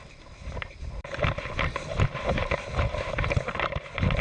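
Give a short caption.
Footsteps through tall dry grass, the stalks rustling and brushing against the walker, in irregular steps, with wind rumbling on the microphone.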